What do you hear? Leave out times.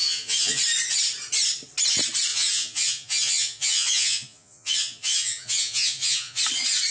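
A colony of Indian ringneck parakeets screeching: many harsh, high calls overlapping almost without a break, with a few short pauses.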